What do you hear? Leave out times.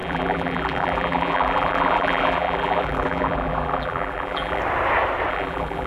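Explosive demolition of a power plant and its 500-foot smokestack.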